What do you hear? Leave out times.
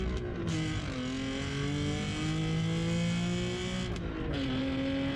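Nissan 370Z Nismo's 3.7-litre V6, breathing through a valved exhaust, accelerating hard through the gears.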